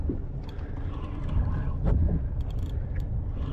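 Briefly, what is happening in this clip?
Low wind rumble on the microphone and water moving around a small fishing boat, with a few faint clicks and scrapes from a rod and reel being worked against a hooked fish.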